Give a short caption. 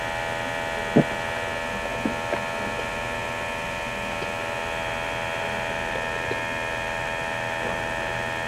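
Small electric air pump running steadily as it inflates an air mattress: a constant motor hum that holds the same pitch throughout.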